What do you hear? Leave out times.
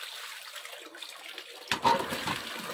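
Hands washing peeled cassava roots in a plastic basin of water.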